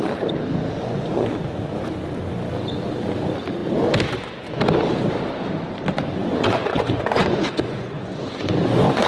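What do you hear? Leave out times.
Skateboards rolling over plywood ramps.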